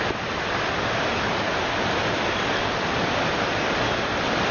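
Steady rushing of a mountain creek, Jake's Creek, flowing just below a footbridge.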